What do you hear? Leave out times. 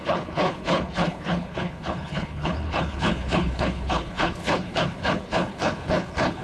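Steam express locomotive 01 519 working under load.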